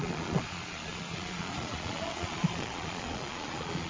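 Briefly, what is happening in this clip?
FlowRider surf simulator's sheet of water rushing steadily up and over the ride surface, with a few short knocks.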